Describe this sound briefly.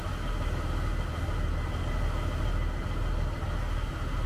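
Island ferry Mermaid II's engine running: a steady low rumble with a faint steady whine above it.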